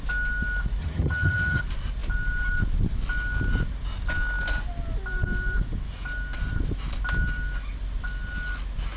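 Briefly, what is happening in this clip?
Caterpillar 325C excavator crawling on its steel tracks, its diesel engine running under load with the tracks clanking.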